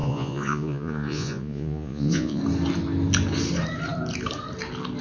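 Close-up chewing and mouth noises of someone eating curry and rice by hand, a string of small wet clicks and smacks, over a low steady hum.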